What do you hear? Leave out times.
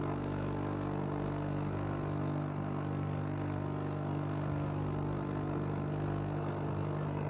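2021 Husqvarna 701 Supermoto's single-cylinder engine through a Wings aftermarket exhaust, heard on board at a steady cruise over a rush of wind and road noise.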